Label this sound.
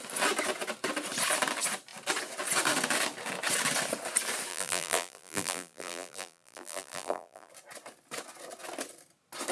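foam packaging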